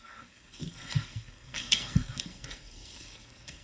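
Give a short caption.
Gunge-soaked trainers squelching and smacking in thick slime in a bathtub, in irregular wet slaps with occasional heavier thuds.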